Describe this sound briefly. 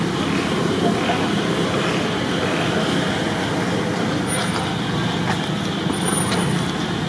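Steady outdoor background of distant traffic and indistinct voices.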